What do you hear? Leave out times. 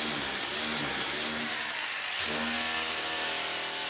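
Makita cordless drill running under load as it drives a rod into a heated leaf-spring rubber bush, its pitch wavering as the load changes.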